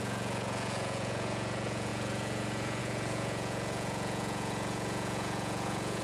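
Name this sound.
lawn mower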